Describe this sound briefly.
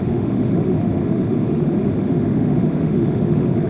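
Steady low rushing drone of a passenger jet's cabin, engine and airflow noise, holding level throughout.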